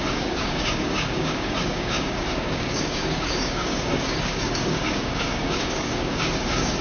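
Someone sipping a drink through a plastic straw from a plastic cup, in short quiet bouts from about two and a half seconds in.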